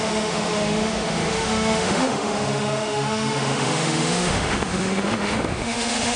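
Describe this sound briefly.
DJI Phantom 2 quadcopter's motors and propellers buzzing in flight. It is a chord of several steady pitches that slide together as the motor speeds change.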